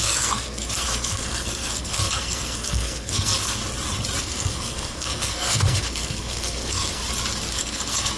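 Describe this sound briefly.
Gloved hand mixing thick pakora batter in a stainless steel bowl: soft, irregular stirring and rubbing with scattered light knocks against the bowl.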